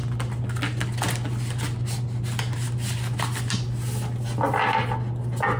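Tarot cards being handled and shuffled: a run of light, irregular clicks and rustles, with a few sharper ones near the end, over a steady low electrical hum.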